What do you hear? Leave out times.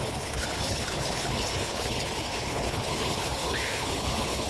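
Steady rushing background noise outdoors.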